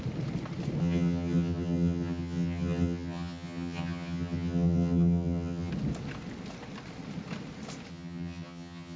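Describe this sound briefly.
Steady heavy rain falling, with fine patters of drops throughout, and thunder rumbling in low rolls that swell several times.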